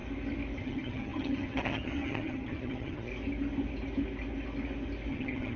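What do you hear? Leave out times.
Saltwater reef aquarium's water circulating: a steady trickle and splash of moving water with a low hum under it.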